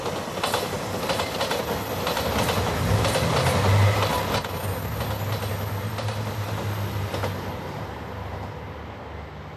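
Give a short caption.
JR Shikoku 2700 series diesel multiple unit passing at speed. Its diesel engines hum and its wheels clack over the rail joints.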